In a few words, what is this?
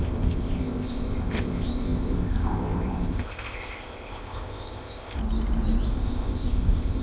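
fishing reel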